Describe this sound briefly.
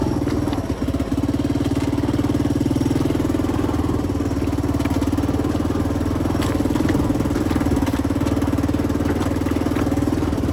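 An engine running at a steady speed, a constant drone that holds the same pitch throughout.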